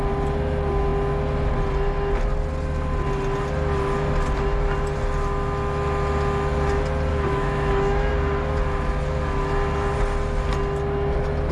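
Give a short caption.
Hitachi ZX48U mini excavator's diesel engine running steadily under load as the arm and bucket dig, a steady hum with a constant whine on top.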